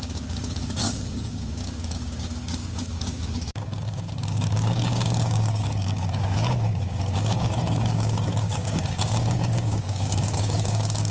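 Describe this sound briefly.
Race-built Chevy S10 pickup's engine idling with a steady low note.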